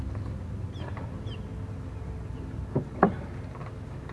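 Two sharp knocks about three seconds in, a quarter second apart, from the fence repair work, over faint bird chirps and a low steady hum.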